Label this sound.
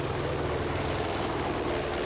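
helicopter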